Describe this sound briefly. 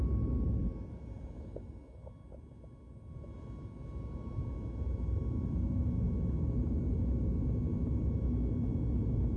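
Jet airliner engines at takeoff thrust heard from inside the cabin during the takeoff roll and initial climb.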